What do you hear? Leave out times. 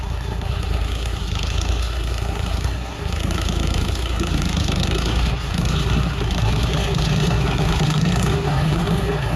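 John Deere tractor's diesel engine running under steady load as it pulls a tillage implement through the soil.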